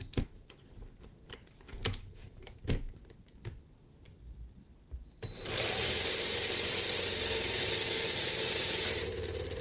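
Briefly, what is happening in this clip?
Small Lego electric motor spinning a wheel on an axle held in 3D-printed Lego bearing parts.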